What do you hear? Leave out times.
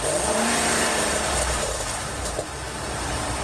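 2009 Ford F-150's 5.4-litre three-valve V8, fitted with an electric exhaust cutout, idling.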